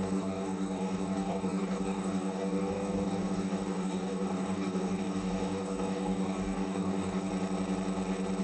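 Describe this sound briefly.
DJI F450 quadcopter's motors and 10x5 propellers humming steadily in flight, heard through the camera mounted on the frame, with a thin high whine above the hum.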